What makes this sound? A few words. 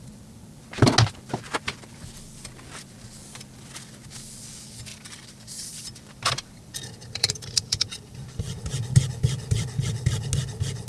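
knife sharpener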